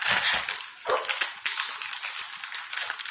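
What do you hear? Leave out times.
A crinkly plastic packet being crumpled and twisted in the hands while it is pulled open.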